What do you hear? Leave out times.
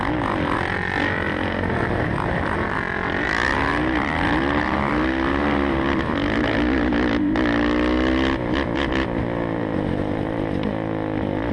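Sport quad (ATV) engines running and revving up and down again and again as several quads ride together.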